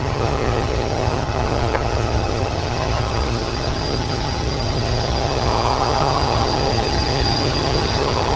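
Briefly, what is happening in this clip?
Boeing 787-8 airliner's Rolls-Royce Trent 1000 turbofan engines running at low power as it taxis after landing: a steady whine with several held tones over a low rumble.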